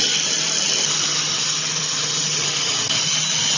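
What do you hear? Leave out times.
Handheld power tool cutting wood.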